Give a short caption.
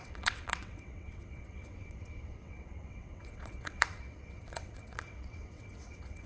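A steady, high, finely pulsing insect trill over a low rumble, broken by scattered sharp clicks and snaps.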